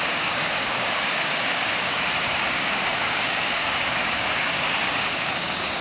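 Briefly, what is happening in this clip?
Small waterfall cascading over rocks into a river: a steady rush of water.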